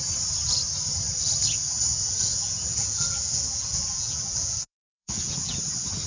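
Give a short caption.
Outdoor ambience of insects droning steadily at a high pitch, over a low unsteady rumble, with a few faint bird chirps.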